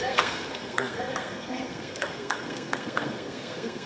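Table tennis balls knocking off bats and tables elsewhere in the hall: scattered sharp clicks, a few a second at irregular spacing, with faint voices in the background.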